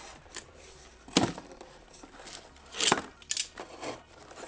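Cardboard box being opened by hand: a few short rips and scrapes of cardboard and packing tape, the two loudest about a second and a half and about two and a half seconds in.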